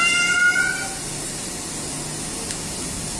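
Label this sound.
cat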